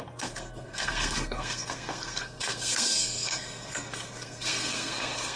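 Clear plastic packaging being handled, a series of sharp clicks and crinkles, with a louder crinkle about two and a half seconds in.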